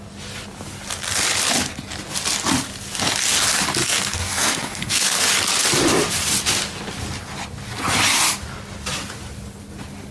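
Chiffon brasso saree and its wrapping being unfolded and smoothed by hand: a series of crisp rustles and crinkles, loudest about halfway through, then dying down near the end.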